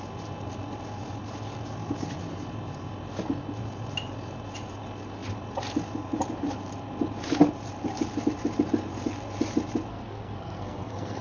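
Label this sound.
rubbing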